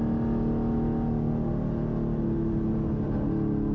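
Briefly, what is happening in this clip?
Engine of a sixth-generation Camaro 1LE, tuned on E85 with full bolt-ons, heard from inside the cabin.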